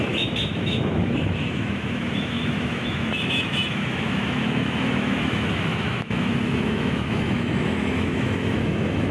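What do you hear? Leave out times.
Road traffic noise from inside slow, dense city traffic of cars and motorbikes on a wet road, with a steady engine hum.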